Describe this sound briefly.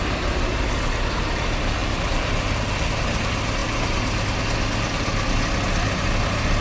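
Heavy diesel engines of an asphalt paver and a JCB 3DX backhoe loader running steadily at low revs.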